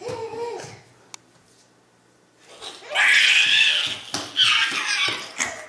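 A toddler babbling briefly, then after a short lull giving two long, breathy, high-pitched excited squeals.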